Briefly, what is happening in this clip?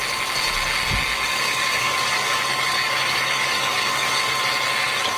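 Powered slip roll machine running steadily with a constant whine from its electric motor and gearing, rolling a flat steel strip into a ring.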